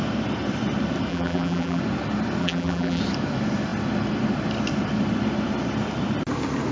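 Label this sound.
hand tool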